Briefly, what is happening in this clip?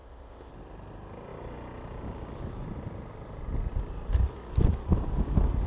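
SYM Citycom scooter engine idling at a stop.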